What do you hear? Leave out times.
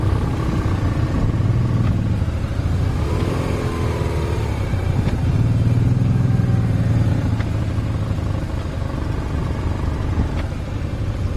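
Motorcycle engine running at low speed from close up on the bike, its pitch and level rising and falling with the throttle as the bike rides through slow turns.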